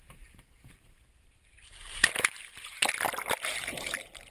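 Lake water splashing and sloshing, faint at first, then louder, choppier splashes from about two seconds in.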